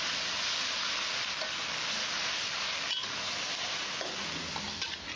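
Fern greens (pak kut) sizzling as they are stir-fried in a steel wok, a metal spatula stirring them. The steady frying hiss breaks briefly a little after three seconds.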